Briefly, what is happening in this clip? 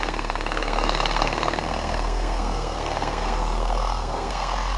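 Corded orbital polisher running steadily, its foam pad buffing dried wax off a painted panel. The motor hum swells and dips a little as the pad is pressed and moved over the surface.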